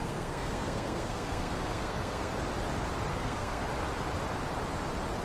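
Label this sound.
wind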